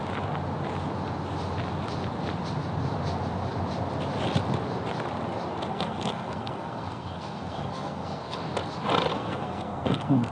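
Outdoor background hiss with scattered light scuffs and clicks of shuffling footsteps and hooves on gravel, and a short, louder rush of noise about eight and a half seconds in.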